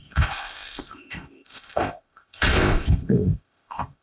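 A front door being worked: the handle and latch click and rattle, then the door shuts with a loud bang a little under three seconds in, followed by a couple of softer knocks.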